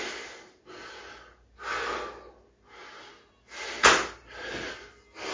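A man breathing hard between reps of pump burpees, audible breaths roughly once a second, winded from the exercise. About four seconds in there is one sharp, loud burst, the loudest moment.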